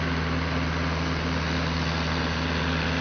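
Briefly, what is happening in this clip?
Red IHC farm tractor's engine working under heavy load at a steady speed as it drags a tractor-pulling sled.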